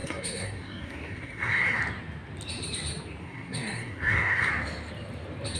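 A crow cawing, several harsh calls about two seconds apart, the longest about four seconds in.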